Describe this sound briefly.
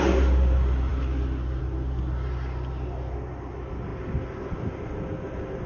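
A vehicle passing by at speed.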